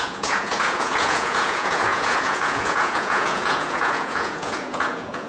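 An audience applauding, starting abruptly and dying away near the end.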